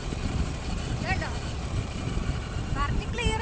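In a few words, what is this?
vehicle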